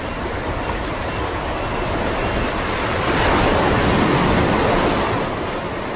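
Ocean surf: a steady wash of waves that swells to a peak about halfway through and then recedes.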